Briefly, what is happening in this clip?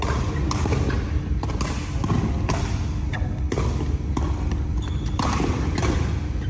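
Sepak takraw balls being kicked and bouncing on the court floor.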